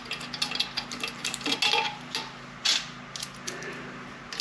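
Light metallic clicks and ticks of small steel bolts being handled and started by hand into a transmission's aluminium case, with a few sharper clinks about two and three seconds in.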